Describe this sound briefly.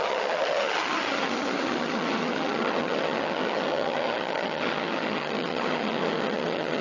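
Eurofighter Typhoon's twin EJ200 turbofan engines at full power with afterburners lit, a loud, steady jet noise as the fighter climbs overhead.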